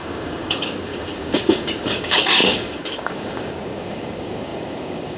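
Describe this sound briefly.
Sheet-metal sections of a Napoleon vertical charcoal smoker being set back onto its charcoal base and fitted together, closing it up over freshly added wood chips.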